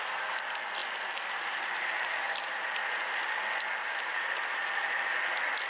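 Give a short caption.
Model freight train's hopper cars rolling past close by: a steady rushing rattle of metal wheels on the track, with scattered sharp clicks from the wheels and couplers.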